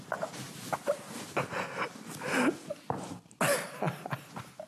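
A man laughing hard in short breathy bursts, with one louder burst about three and a half seconds in.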